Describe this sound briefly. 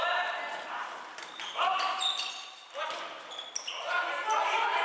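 Futsal players shouting to each other in an echoing sports hall.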